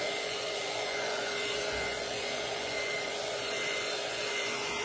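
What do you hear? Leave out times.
Handheld heat gun running steadily: a constant blowing whir with a steady whine. It is heating vinyl wrap so the vinyl can be stretched around a cut hole.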